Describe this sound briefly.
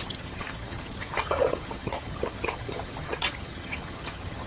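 Close-up chewing and biting of fried chicken leg meat torn from the bone, with many irregular sharp mouth clicks and smacks.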